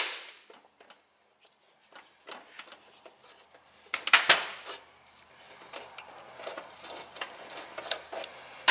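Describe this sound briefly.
Cordless impact wrench hammering on a gear puller's forcing screw to draw a rust-seized blade pulley off a lawn mower crankshaft.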